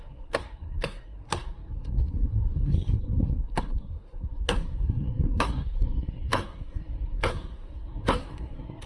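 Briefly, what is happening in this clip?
A knife chopping into a piece of firewood.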